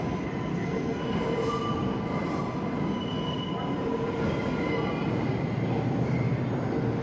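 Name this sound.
subway train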